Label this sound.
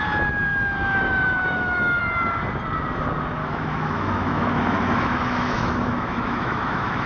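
siren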